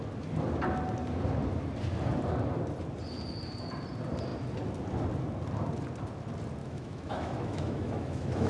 Bauabschnitt Antoniusschacht
Kurz vor dem Durchstich. Wir hören das malmen der Teilschnittmaschiene.
1987